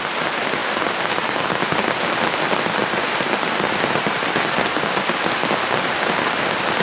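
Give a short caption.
Heavy rain falling steadily on a tent's fabric shell, a dense, even hiss of drops with no break.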